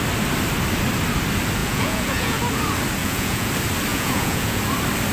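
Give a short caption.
Steady rushing noise of ocean surf at the beach, with indistinct voices talking in the background.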